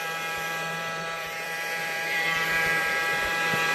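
Small battery-powered insect vacuum (ant aspirator) switching on abruptly and running with a steady electric buzz, growing a little louder in the second half.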